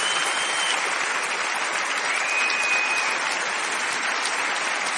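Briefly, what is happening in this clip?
Large concert audience applauding steadily.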